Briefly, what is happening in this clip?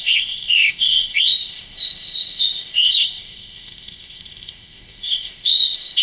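Oriental magpie-robin (kacer) singing.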